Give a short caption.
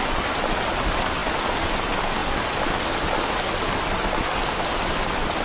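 Steady rain pattering on window glass.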